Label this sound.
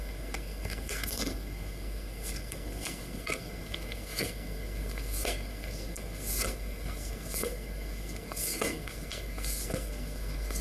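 photocards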